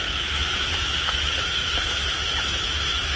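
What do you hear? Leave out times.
Night insects, crickets among them, chirring in one steady high drone, over a low hum and a few faint clicks.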